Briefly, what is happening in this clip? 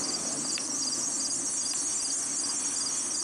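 A steady, high-pitched insect chorus with a regular pulsing beat that runs without a break.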